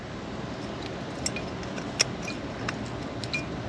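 A few faint, scattered clicks as a broken metal honeycomb jet-ski exhaust filter is picked up and handled, over a low, steady background.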